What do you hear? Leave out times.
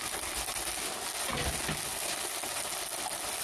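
Cauliflower patties sizzling steadily as they shallow-fry in oil in a stainless steel pan. A few sharp clicks come from the metal spatula and spoon against the pan.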